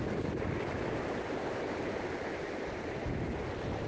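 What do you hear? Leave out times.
Ocean surf breaking and washing up a sandy beach, a steady wash that swells and eases. Wind rumbles on the microphone underneath.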